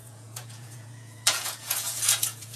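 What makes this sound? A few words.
LED strips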